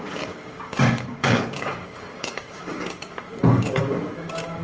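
Knife slicing ivy gourd by hand over a steel plate: small clicks and taps from the blade and falling slices, with three louder knocks, two about a second in and one past three and a half seconds.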